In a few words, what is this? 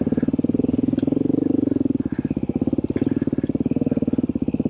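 motorcycle engine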